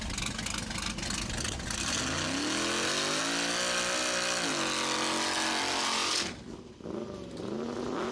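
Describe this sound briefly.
Big-block V8 drag-car engine, unmuffled, being revved.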